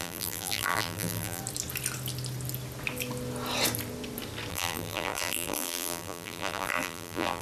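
Loud wet slurping of creamy carbonara fettuccine noodles sucked into the mouth, loudest in one long slurp about five and a half seconds in, among smaller wet mouth clicks and smacks.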